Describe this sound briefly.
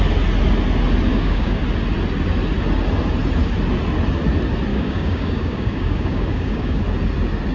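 Passenger train coaches rolling slowly along a far track, with a steady low rumble and rushing noise that slowly fades.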